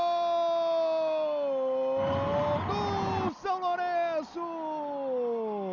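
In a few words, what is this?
commentator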